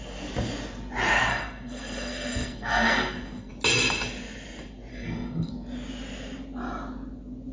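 A person breathing hard in and out through the mouth and nose, a string of sharp gasps and sniffs as the burn of double-spicy instant noodles sets in. The loudest one starts suddenly about three and a half seconds in.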